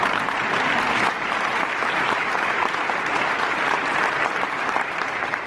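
Large audience applauding: a dense, steady clatter of many hands clapping.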